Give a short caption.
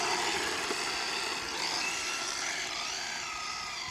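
Electric motor and drivetrain of a 1/10-scale Exceed RC Madspeed Drift King drift car whining, the pitch rising and falling with the throttle as it drifts.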